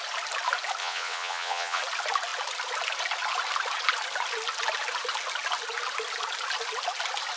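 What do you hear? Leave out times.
Small creek waterfall splashing steadily down over tree roots, a light flow with no deep rumble, mixed with rain falling on leaves.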